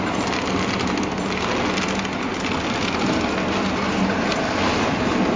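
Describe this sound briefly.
Soap-bar flow-wrap packing machine running: a steady mechanical clatter with scattered light clicks, over a low hum and a thin high whine.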